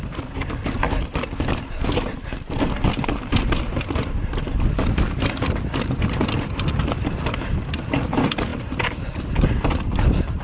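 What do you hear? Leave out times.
Mountain bike clattering over a rocky path: many small irregular knocks and rattles over a low rumble of wind on the microphone.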